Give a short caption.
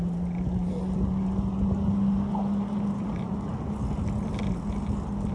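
Bicycle rolling fast on wet pavement: tyre noise and wind on the microphone, with a steady low hum that rises a little in pitch as the bike gathers speed.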